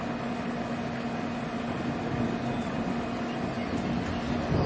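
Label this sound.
thunder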